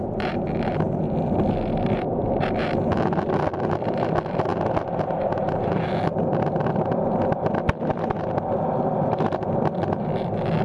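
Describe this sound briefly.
Skateboard wheels rolling on a concrete deck: a loud, steady rumble broken by scattered sharp clicks.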